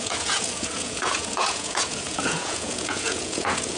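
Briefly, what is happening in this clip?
Fried rice sizzling on a hot teppanyaki iron griddle, with a steady hiss.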